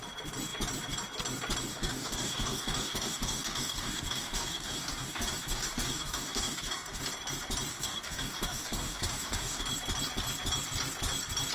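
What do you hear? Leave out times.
Fortuna belt-driven power hacksaw running, its flat belt turning the pulley and working the saw, a steady mechanical clatter of rapid, even knocks.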